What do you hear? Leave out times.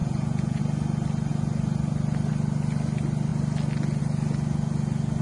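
Steady low mechanical hum that does not change throughout, typical of the aeration blower or air pump that keeps biofloc fish tanks bubbling.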